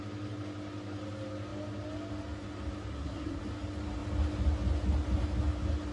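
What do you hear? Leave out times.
Siemens washing machine running during its rinse and intermediate spin.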